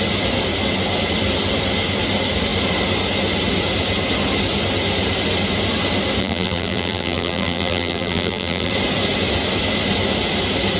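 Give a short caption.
CNC oscillating knife cutter cutting corrugated cardboard: a steady, even mechanical noise with a thin high tone running through it.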